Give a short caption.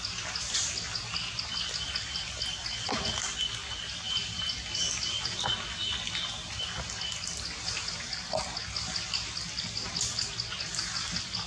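Outdoor ambience dominated by an insect, likely a cricket, chirping in a fast, even train of high pulses.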